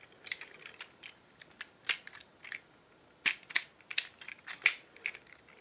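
Hard plastic parts of a Transformers Combiner Wars Offroad figure clicking and snapping as they are folded and pushed into place by hand. A string of sharp, separate clicks, the loudest coming from about halfway in.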